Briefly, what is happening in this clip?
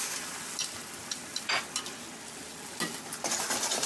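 Beaten egg sizzling in a hot oiled frying pan while it is stirred with a wooden utensil, with a few sharp knocks of the utensil against the pan.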